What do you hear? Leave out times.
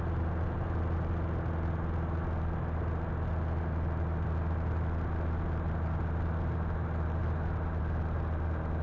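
Light aircraft's engine and propeller droning steadily at constant power, heard from inside the cabin in flight.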